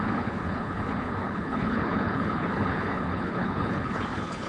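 Motorcycle riding along a road, heard from a camera mounted on the bike: a steady rush of engine and wind noise with a faint steady whine. Near the end it gives way to quieter sound with a few sharp clicks.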